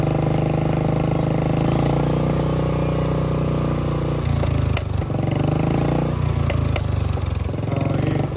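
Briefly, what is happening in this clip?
Royal Enfield Bullet 350 single-cylinder engine with a loud aftermarket shot-bottle silencer, revved hard and held.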